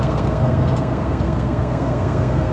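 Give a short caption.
Volvo truck's diesel engine running steadily under way, heard from inside the cab with road noise.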